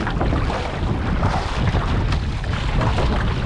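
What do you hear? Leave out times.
Wind buffeting the microphone over water rushing and splashing, with frequent small slaps and splashes from paddling on open sea.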